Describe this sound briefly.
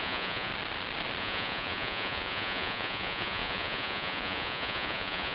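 Steady static hiss from the audio channel of an analog 5.8 GHz FPV video receiver recording the downlink.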